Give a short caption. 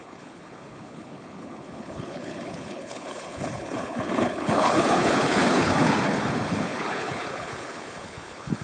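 Sea waves washing in and breaking.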